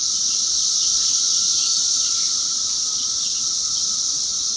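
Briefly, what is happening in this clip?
Chorus of 17-year periodical cicadas, a steady unbroken drone.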